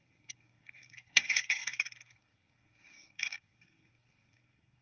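Hard plastic toy trucks clicking and clattering against each other and the wooden planks as they are picked up and moved, with a louder burst of rattling about one and a half seconds in and one sharp knock a little later.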